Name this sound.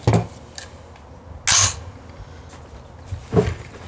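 rifle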